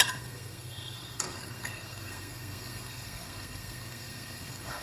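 Hot oil bubbling and sizzling around deep-frying pieces of baati dough, with a sharp click of a steel slotted spoon against the pan just after the start and a couple of lighter clicks over the next two seconds as the fried pieces are lifted out. A steady low hum runs underneath.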